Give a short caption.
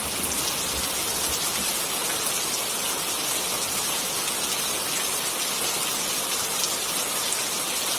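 Steady rain falling, an even hiss of countless drops that holds at one level without letting up.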